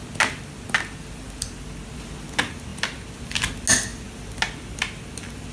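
A dozen or so light, irregularly spaced clicks and taps of painting tools handled on the desk, the loudest a little past halfway.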